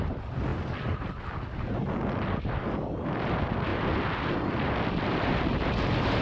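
Wind buffeting a helmet-mounted camera's microphone on a fast downhill mountain bike descent, over tyre noise on loose dirt and the bike's frequent knocks and rattles over bumps.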